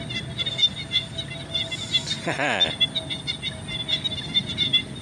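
Chorus of small frogs (nhái) calling in wet grass after rain: a dense, continuous run of short high chirps. A brief murmur of a man's voice stands out about two and a half seconds in.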